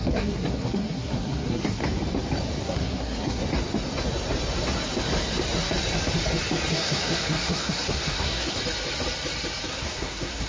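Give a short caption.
Narrow-gauge Baldwin 4-6-0 tank locomotive No. 590 running under steam, its exhaust beats and wheels clattering over the rail joints.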